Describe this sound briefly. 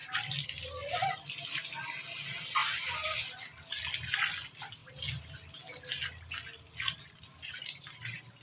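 Water from a garden hose spraying steadily onto a wet monkey and splashing on a concrete floor.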